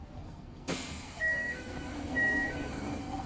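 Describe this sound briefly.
Toei 5300 series subway car's doors closing.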